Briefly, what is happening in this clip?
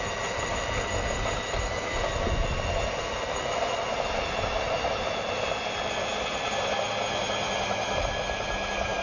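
Electric drill spinning a Best Harvest half-inch drill-type hay sampler probe into a round hay bale to cut a core sample. The motor whines steadily under load.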